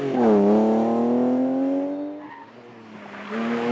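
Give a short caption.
BMW E30 325i rally cars with 2.5-litre straight-six engines driven hard on the stage, one car after another. The engine note rises and falls sharply as the cars rev, shift and lift.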